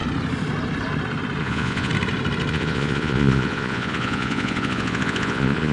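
Several Kubota two-wheel tractors with single-cylinder diesel engines running together as they tow trailers loaded with rice sacks, giving a steady, dense engine noise.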